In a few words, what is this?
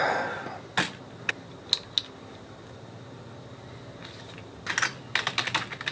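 keyboard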